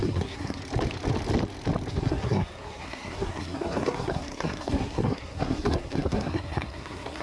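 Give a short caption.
Mountain bike ridden over a rough dirt and gravel trail: tyres crunching on stones and the bike rattling over bumps in a dense run of irregular knocks, with wind rushing over the microphone.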